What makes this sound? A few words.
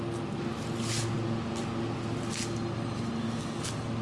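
machine hum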